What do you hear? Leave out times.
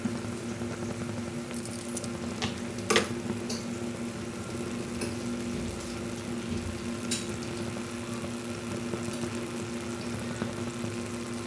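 Saba banana pieces sizzling steadily in hot oil in an aluminium frying pan, with a low steady hum underneath. Metal tongs click and scrape against the pan as the pieces are turned.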